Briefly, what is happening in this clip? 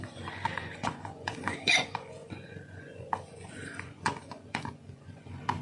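A thin stick stirring thick shampoo slime in a plastic container: irregular clicks, taps and soft squelches.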